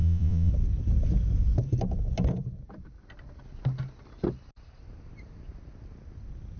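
Wind buffeting the microphone as a loud, uneven low rumble that eases off about two and a half seconds in. A few sharp knocks and clicks follow as a largemouth bass is handled on a bass boat's deck.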